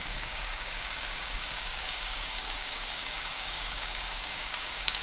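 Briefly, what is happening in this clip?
Eggs frying on top of potatoes, onions and weeping bolete mushrooms in a frying pan: a steady high sizzle.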